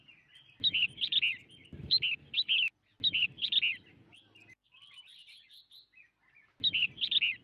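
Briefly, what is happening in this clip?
Female red-whiskered bulbul calling, the kind of call used to stir up wild-caught males.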